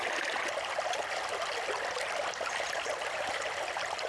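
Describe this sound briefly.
Shallow stream flowing steadily over a rocky bed, an even trickling and babbling of water.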